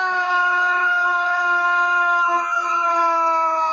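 A male football commentator's long drawn-out goal shout of "vào!" (Vietnamese for "in!"), held loud on one steady pitch and dropping away near the end.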